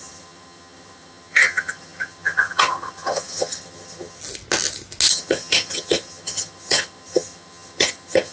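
Small plastic toy parts being handled and fitted together by hand: an irregular string of sharp clicks and snaps, the loudest about four and a half seconds in.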